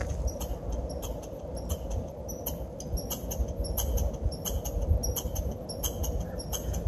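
Squirrel on a tree trunk making irregular short, high-pitched clicks, several a second.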